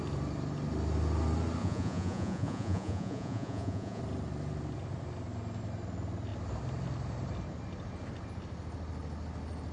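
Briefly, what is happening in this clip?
NovaBus RTS transit bus with a Cummins ISC diesel and ZF Ecomat transmission, heard on board.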